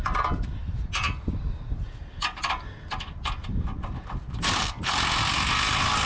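Cordless impact wrench with a socket extension driving the nuts on a catalytic converter's exhaust flange. A few short clicks and brief bursts come first, then one continuous run of about a second and a half near the end.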